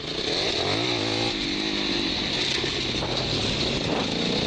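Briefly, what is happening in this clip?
Supermoto motorcycle engine heard from on board, its revs rising and dropping again and again through a lap.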